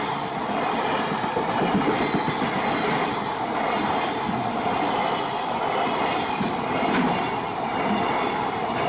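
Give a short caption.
Level-crossing warning bell ringing in steady pulses.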